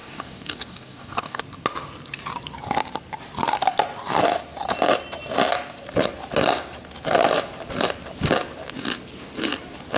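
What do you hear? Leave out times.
Close-miked biting and chewing of lumps of grey nakumatt clay.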